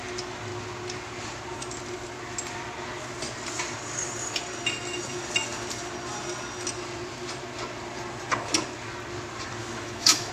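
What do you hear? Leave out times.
Small clicks, clinks and taps of faucet fittings and parts being handled and fitted together.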